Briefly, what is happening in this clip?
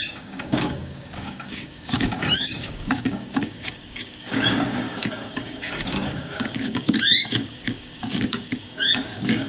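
Canaries chirping.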